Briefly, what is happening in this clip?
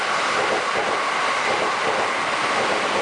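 Electric commuter train running along a station platform.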